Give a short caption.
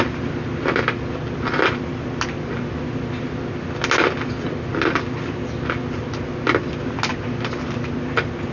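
Chunks of cornstarch being bitten and chewed close to the microphone.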